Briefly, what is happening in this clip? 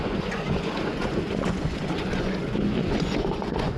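Mountain bike rolling along a dirt singletrack.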